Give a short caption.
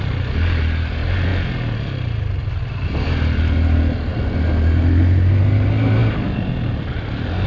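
Enduro dirt bike engine revving in repeated surges as the throttle opens and closes.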